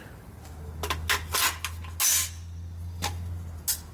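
Handling noise from gear being moved at a shooting bench: a string of separate sharp clicks and knocks, with one longer scrape about two seconds in, over a low steady hum.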